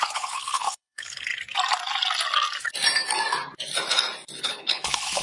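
Liquid dripping and pouring into a glass over ice, with light clinks of ice and glass, in a few short cut-together takes: juice squeezed from a hand press, then soda water poured over ice.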